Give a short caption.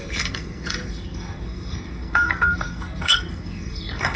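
A metal coin clinking against a cut-glass bowl as it is lowered into liquid.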